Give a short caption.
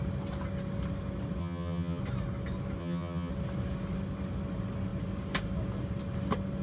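Steady cabin hum inside an Embraer 190 airliner.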